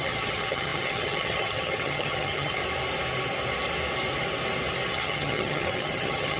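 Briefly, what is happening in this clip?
Tap water running steadily into a sink as a wig is wetted under it.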